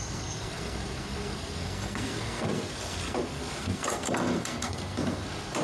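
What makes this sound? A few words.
shower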